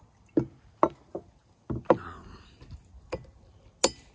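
Wood fire crackling: about eight sharp, irregular pops and cracks, the loudest about a second in and near the end.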